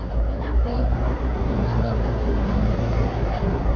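Steady street traffic noise, dominated by a low rumble, with faint, quiet speech murmured in the middle.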